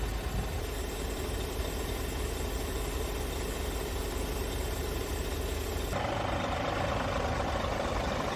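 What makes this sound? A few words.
truck engine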